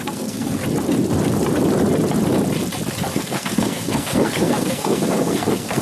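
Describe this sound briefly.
Horse-drawn carriage on the move.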